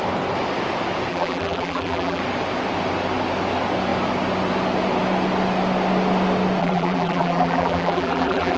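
Echo SRM-266T string trimmer's small two-stroke engine running steadily, with a low hum that grows stronger for a few seconds midway.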